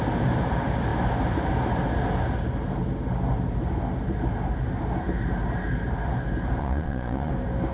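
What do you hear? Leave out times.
Cabin noise inside a Kyushu Shinkansen 800 series train running at speed through a tunnel: a steady, dense rush and rumble.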